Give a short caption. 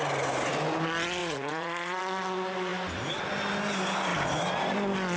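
World Rally Cars' 1.6-litre turbocharged four-cylinder engines at full throttle in a series of passes cut together; the engine note climbs and drops in pitch with gear changes and lifts of the throttle.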